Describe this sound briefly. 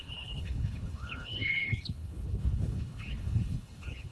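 Scarlet-headed blackbird singing: clear whistled notes and slurred upward and downward glides, over a low rumble.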